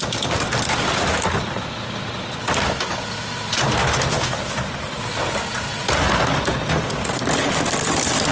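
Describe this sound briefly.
Mack LR garbage truck with a McNeilus rear-loader body.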